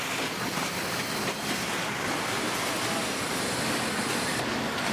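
Steady din of car assembly line machinery, an even mechanical noise with a few faint knocks.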